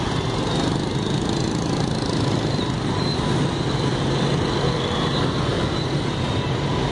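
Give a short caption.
Busy street traffic dense with motorbikes, a steady din that holds throughout.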